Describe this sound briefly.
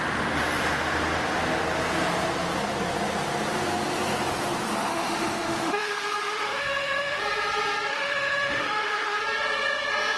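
German fire engine two-tone siren (Martinshorn) sounding its alternating high-low tones, as a Mercedes-Benz fire truck on an emergency run approaches.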